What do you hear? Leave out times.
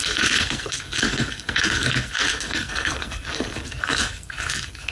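Block of pressed gym chalk squeezed and crumbled by hand: dry crunching and crackling in irregular bursts with short pauses, as the block breaks apart and the powder is rubbed between the fingers.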